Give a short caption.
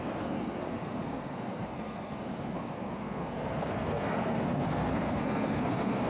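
Sea surf breaking and washing over rocks, a dense rush of waves that swells and eases.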